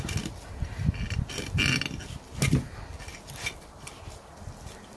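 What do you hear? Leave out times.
Handling noise from tying twine around a moss-packed plastic tray on a wooden table: irregular soft thumps and scrapes as the hands press the moss and pull the string.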